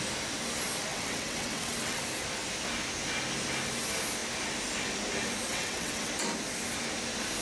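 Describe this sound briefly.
Steady loud rushing noise with a few faint steady tones, like a fan or blower running, unchanged throughout.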